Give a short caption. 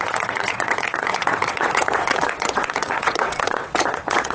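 Applause.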